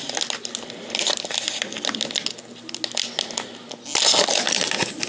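Crinkling and tearing of a trading-card pack wrapper as a pack is handled and opened. Scattered light crackles give way to a louder, dense burst of crinkling about four seconds in.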